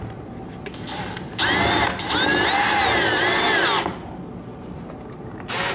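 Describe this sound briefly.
Cordless drill driving a Torx-head screw through driftwood into an artificial rock.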